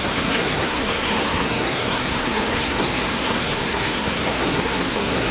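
Steady rushing water noise, even and unbroken, with a faint low hum underneath.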